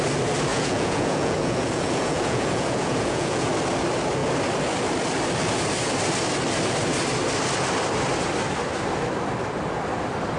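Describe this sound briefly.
Chicago "L" rapid-transit train moving past close by along a station platform, with the steady, loud running noise of its wheels on the rails.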